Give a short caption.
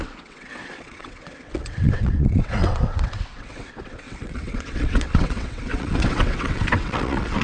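Mountain bike riding fast down a dirt trail: wind buffeting the camera microphone as a low rumble, with tyre noise and frequent sharp rattles and knocks from the bike over bumps.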